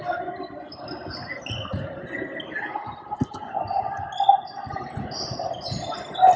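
Basketball sneakers squeaking on a hardwood gym floor in many short, high chirps as players cut and stop, with a couple of dull thuds of the ball.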